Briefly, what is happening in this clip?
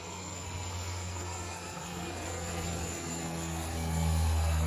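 Seaplane (a floatplane) flying low past with a steady engine drone.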